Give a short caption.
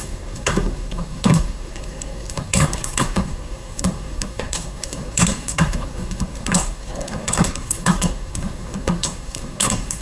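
A metal transfer tool and the latch needles of a domestic knitting machine clicking as stitches are moved by hand.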